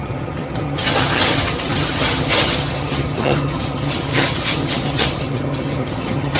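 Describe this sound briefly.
Kitchen handling noises: scattered knocks, clicks and rustles.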